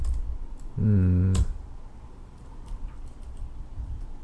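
Computer keyboard typing: scattered keystrokes as CSS is entered in a code editor. About a second in there is a short hummed voice sound.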